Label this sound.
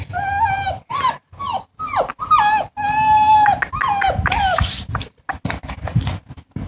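dog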